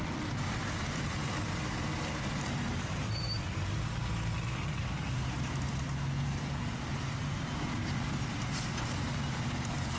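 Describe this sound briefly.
Steady low rumble of idling truck engines and passing road traffic.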